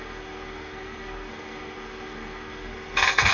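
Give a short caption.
Steady low room hum with a few fixed tones.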